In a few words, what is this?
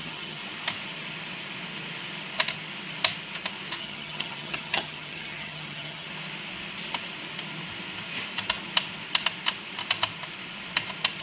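fingernail tapping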